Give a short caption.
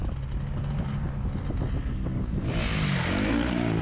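Dirt bike engines running and revving on the sand.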